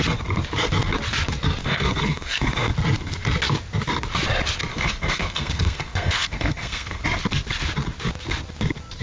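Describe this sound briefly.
Sharpened flathead screwdriver scraping and cutting chips from a birch log in short, irregular strokes.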